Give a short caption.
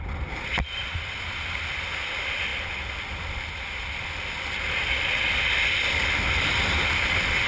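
Wind rushing over a skydiver's camera microphone.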